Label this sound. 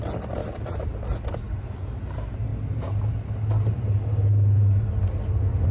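vehicle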